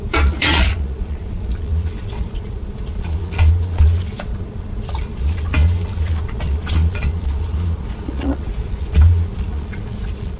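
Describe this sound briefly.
Wet squishing and squelching of gloved hands massaging cuttlefish pieces in a thick marinade in a stainless steel bowl.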